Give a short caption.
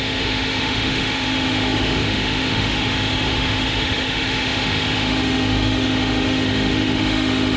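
Small Honda GX35 35cc four-stroke air-cooled engine on a kayak outboard drive leg, running steadily under way, heard from right beside the engine.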